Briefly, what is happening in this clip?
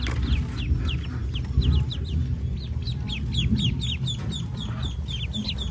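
Newly hatched Pekin ducklings peeping: a rapid, continuous stream of short, high peeps from many chicks at once.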